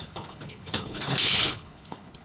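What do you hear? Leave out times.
Irregular knocks, clicks and clatter of clamps and wood being handled in a workshop glue-up.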